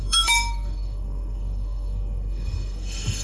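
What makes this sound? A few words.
chime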